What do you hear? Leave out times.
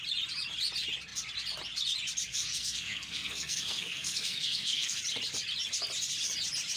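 Many small birds chirping at once, a dense unbroken chatter, with a few light knocks and rustles from cables and plastic wrap being handled.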